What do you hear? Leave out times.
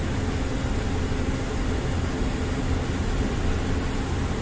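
Engine drone and road noise heard inside a moving bus: a steady low rumble with a hiss of tyres on the road surface.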